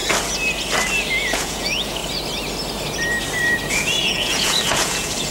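Tropical forest ambience: many small birds chirping and twittering in short, wavering calls over a steady background hiss, with a few short crackles.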